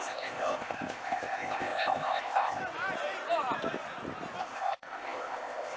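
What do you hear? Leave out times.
Many voices shouting and calling over each other on a football pitch.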